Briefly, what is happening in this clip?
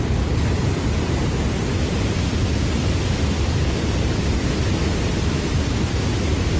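Turbulent, foaming muddy water churning and rushing: a loud, steady, unbroken rush of water, heaviest in the low range.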